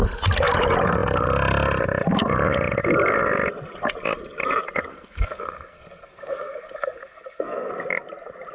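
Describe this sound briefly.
Sea water sloshing and splashing around a camera in a waterproof underwater case bobbing at the surface of choppy sea, muffled by the case, with gurgling as it dips under. The splashing comes in two louder spells.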